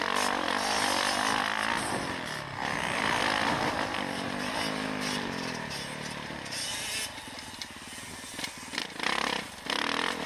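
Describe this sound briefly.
Dirt bike engine revving up and falling back again and again as the rider accelerates and backs off along a rough trail. Wind noise rushes and thumps on the body-mounted camera's microphone.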